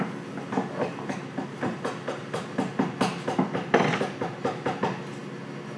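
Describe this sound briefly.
Hands working along a glued, taped miter fold in a strip of wood, rubbing and pressing it.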